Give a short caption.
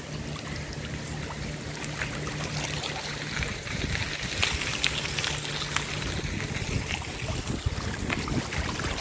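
Waterside ambience: water lapping and wind buffeting the microphone.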